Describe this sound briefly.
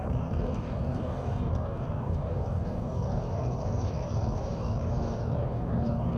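Outdoor ambience: a steady low rumble.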